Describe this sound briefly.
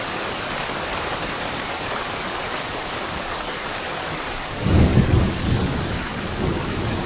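Steady rain with thunder.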